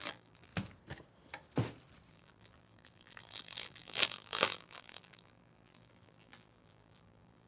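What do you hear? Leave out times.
A trading-card pack wrapper crinkling and being torn open by hand.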